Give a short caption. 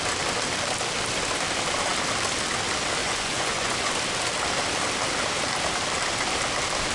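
Recorded rain ambience added as a background track: a steady, even rain sound with no other sound standing out.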